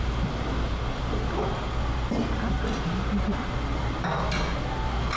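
Metal tongs and stainless steel bowls clinking and knocking a few times as vegetables are piled into a bowl for bibimbap, mostly in the second half, over a steady low hum.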